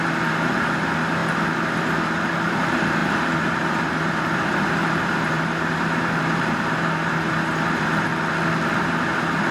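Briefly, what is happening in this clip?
Single-engine light airplane's piston engine and propeller running steadily in flight, heard from inside the cabin as an even, unchanging hum with a hiss of air over it.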